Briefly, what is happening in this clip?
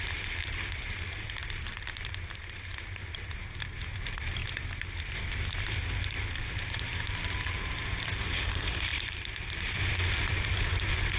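Raindrops crackling and ticking on the camera over a steady low wind rumble from a Yamaha T-Max 530 maxi-scooter riding through a downpour.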